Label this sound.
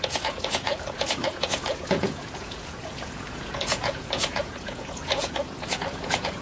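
spray bottle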